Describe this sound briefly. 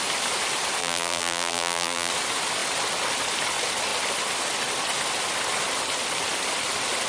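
Steady rush of falling water, like a waterfall pouring into a pool.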